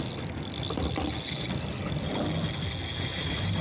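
Fishing boat's engine running steadily, with two sharp knocks about a second in.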